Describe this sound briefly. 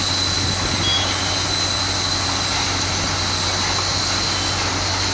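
A truck-mounted Speedcraft spray-injection pothole patcher running steadily as its nozzle blasts chippings into the pothole. Engine and blower give a constant low hum with a thin high whine over a steady hiss of air.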